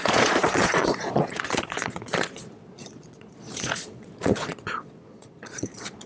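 Small plastic bag of screws crinkling as it is handled and opened, followed by scattered light clicks and rustles of small metal parts and paper being handled.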